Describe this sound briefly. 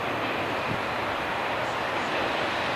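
Double-stack intermodal freight train rolling past: the container cars' wheels on the rails make a steady rumble, with a few sharp clanks and faint, thin high squeals.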